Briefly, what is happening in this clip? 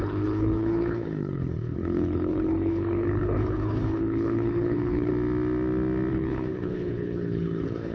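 A 125cc dirt bike's single-cylinder engine running while riding.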